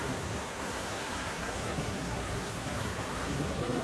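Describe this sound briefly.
Surf breaking and washing up a sandy beach in a steady wash, with wind buffeting the microphone.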